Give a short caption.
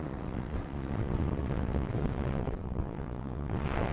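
A pit bike's small single-cylinder four-stroke engine running on the move, with heavy wind rush on the microphone.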